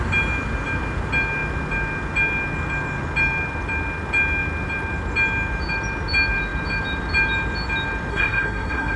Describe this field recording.
Trains stop at Braník Station 4 times per hour - not so often. But on every occasion they are accompanied by the level crossing bell ringing when the barriers descend to stop the traffic. They stop ringing immediately after the train has passed. Traffic starts again.